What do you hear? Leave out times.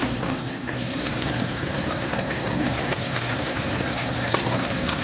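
Fish pieces frying in hot oil.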